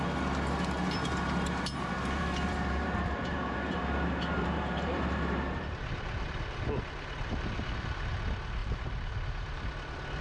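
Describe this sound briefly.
Kubota compact tractor's diesel engine running steadily under way.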